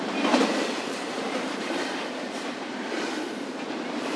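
Freight cars of an intermodal stack train rolling past, a steady rumble with wheels clattering over rail joints and a louder clatter about half a second in.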